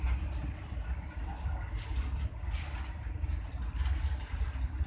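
A loaded container freight train's wagons rolling past on the next track: a steady low rumble with an occasional clatter of wheels on the rails.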